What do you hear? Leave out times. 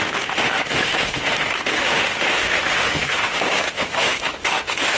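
Thin plastic sheeting crinkling and rustling as gloved hands fold it over a paper horn and press a layer of paper clay onto it through the plastic.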